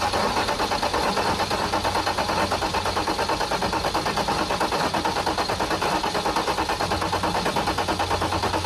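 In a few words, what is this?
car engine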